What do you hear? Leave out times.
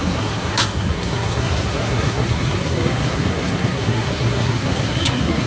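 Steady low engine rumble of idling vehicles mixed with street traffic.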